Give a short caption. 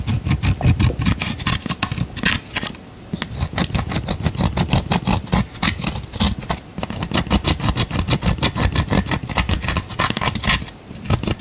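A pointed tool scratching and crumbling pressed eyeshadow powder out of the pans of a plastic palette.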